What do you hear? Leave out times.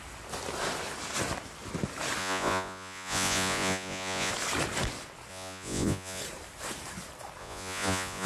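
A nylon tent is unpacked from its compression stuff sack: fabric rustles and straps are pulled through their buckles, with several sharp clicks.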